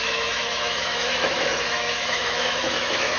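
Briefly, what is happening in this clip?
An old electric hand mixer running steadily, its beaters churning a thin, milky pudding mixture in a glass bowl.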